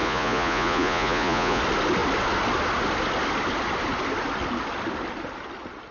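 Loud, steady rush of running water, easing off over the last two seconds and stopping.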